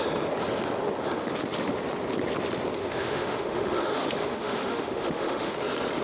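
Bicycle rolling along a rough paved path: steady tyre rumble with frequent small knocks and rattles from the bike over bumps. The rider's breathing comes through in recurring breaths.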